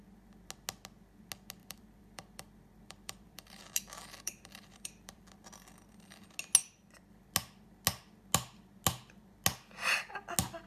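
Metal teaspoon tapping on the caramelized sugar top of a crème brûlée in a ceramic ramekin. Light ticks at first, with a little scraping, then sharper, louder taps about twice a second near the end.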